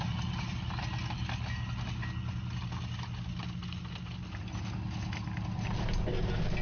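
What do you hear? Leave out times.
A boat's outboard motor running steadily under way.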